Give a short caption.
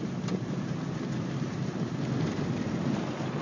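Car driving along a rough dirt track, heard from inside the cabin: a steady rumble of engine and tyres, with a few light knocks and rattles.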